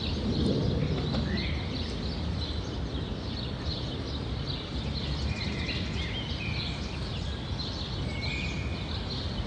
Großer Tiergarten, Straße des 17. Juni, Berlin - Berlin. Tiergarten – Am Neuen See
Standort: Bootssteg. Blick Richtung Nordwest.
Kurzbeschreibung: Café-Gäste, Vogelgezwitscher, Reinigung von Booten und Steg, Ausflügler.
Field Recording für die Publikation von Gerhard Paul, Ralph Schock (Hg.) (2013): Sound des Jahrhunderts. Geräusche, Töne, Stimmen - 1889 bis heute (Buch, DVD). Bonn: Bundeszentrale für politische Bildung. ISBN: 978-3-8389-7096-7